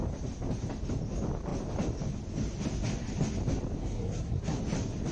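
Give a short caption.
Chennai MRTS electric suburban train running at speed, its wheels clattering over the rails in a steady rushing rumble, heard from the side of the moving coach.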